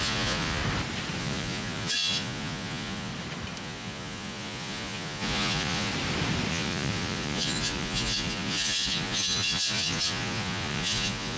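Steady wind noise, with light clinks and rattles of small hard objects being handled: one sharp click about two seconds in, then quick clusters of clinks through the second half.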